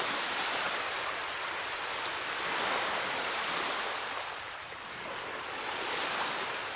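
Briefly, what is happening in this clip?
Ocean surf.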